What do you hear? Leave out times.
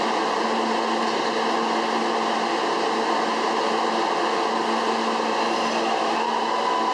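R143 subway train pulling out of the station. A steady hum while it stands.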